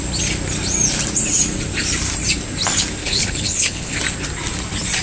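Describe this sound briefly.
Young monkeys squeaking.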